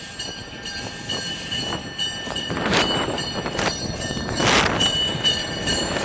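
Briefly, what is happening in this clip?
MLW S-3 diesel switcher locomotive pulling away.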